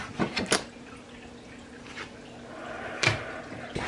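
A person's mouth clicks and small handling noises over a faint steady hum, then near the end a sudden loud, breathy gasp.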